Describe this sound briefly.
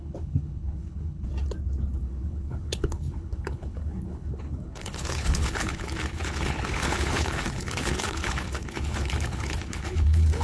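Kitchen handling sounds on a bowl: a few scattered clicks and knocks.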